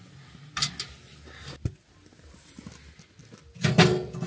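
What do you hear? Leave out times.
Small sheet-steel camping wood stove being handled: a few clicks from the door latch.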